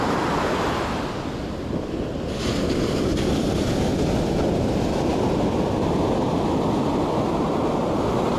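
Sea surf breaking on a sandy beach, with wind buffeting the microphone. The surf swells louder about three seconds in as a wave comes crashing in.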